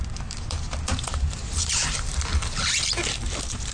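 Gloved hands tearing the plastic shrink wrap off a sealed box of trading cards: two quick scratchy rips about two and three seconds in, with small handling clicks, then a low thump near the end as the box is moved.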